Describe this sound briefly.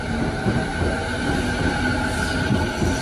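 A JR 209-series electric commuter train pulling out along the platform. Its traction motors whine with a slowly rising pitch, the wheels squeal, and the wheels clack over the rail joints.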